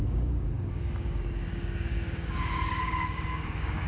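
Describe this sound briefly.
Pickup truck doing a burnout.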